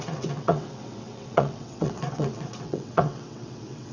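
Several light, separate knocks and clicks of a cast aluminium water pump housing being nudged about on a drill press table while the drill bit is lined up over the hole. The sharpest knock comes about one and a half seconds in.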